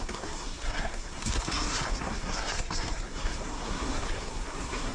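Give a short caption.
Specialized Kenevo electric mountain bike rolling fast down a dirt singletrack: steady tyre rumble over the ground and a constant rattle and clatter from the bike.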